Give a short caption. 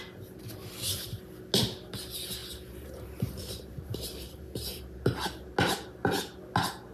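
A fork knocking and scraping against a mixing bowl as crumbly dough is stirred: a few scattered taps.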